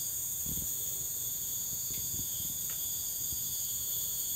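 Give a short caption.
A chorus of insects, crickets or similar, trilling steadily at several high pitches at once, without a break.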